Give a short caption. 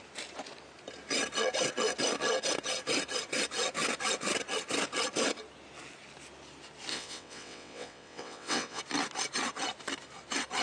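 Hoof rasp scraped in rapid strokes across a horse's hoof wall during a barefoot trim, in several runs of strokes with short pauses between them.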